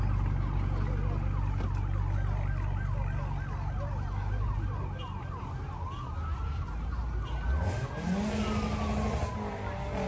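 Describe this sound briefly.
Car engines running amid a street takeover crowd.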